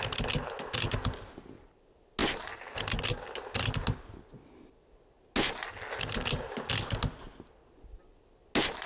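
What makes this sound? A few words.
rifle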